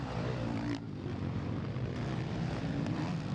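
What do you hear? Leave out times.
MX1-class motocross bikes racing, their engines revving up and falling back over and over as the riders accelerate, shift and pass close by, with other bikes' engines running behind.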